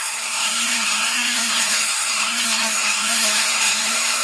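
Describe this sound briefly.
Dremel rotary tool with a wire wheel running.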